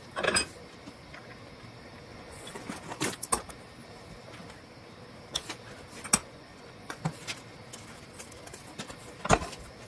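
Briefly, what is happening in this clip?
Scattered metal clinks and knocks of steel hydraulic adapter fittings and an adjustable wrench against a cast-iron bench vise, as a fitting is tightened and handled.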